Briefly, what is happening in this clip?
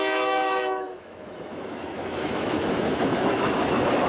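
Locomotive horn on a Norfolk Southern local freight led by EMD yard switchers.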